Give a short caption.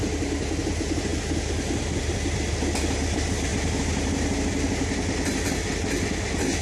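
Passenger coaches rolling past on the rails with a steady low rumble, joined by the drone of a Taiwan Railways R100-class diesel-electric locomotive as it draws near.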